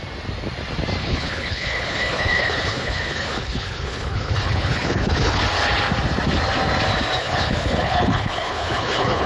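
Bombardier CRJ regional jet's rear-mounted GE CF34 turbofans whining as it flies past low on landing, the whine falling slowly in pitch as it goes by, over a steady engine roar. Gusty wind rumbles on the microphone.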